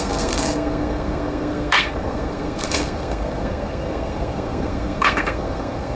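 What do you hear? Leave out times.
Go stones being set down one by one on a wooden Go board.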